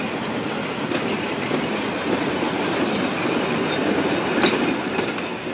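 Electric rope shunting winch hauling freight wagons on a siding: a steady rumble of the rope drum and rolling wagons, with faint high squeal early on and a couple of light clicks about four and a half seconds in.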